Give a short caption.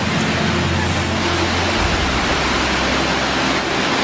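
Swollen, fast-flowing floodwater rushing: a steady noise with a low rumble underneath.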